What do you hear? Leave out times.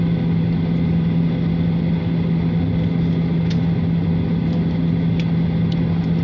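Cabin noise of a Boeing 737-800 taxiing, heard from a window seat over the wing. Its CFM56-7B turbofans run steadily at low taxi power under a constant low hum.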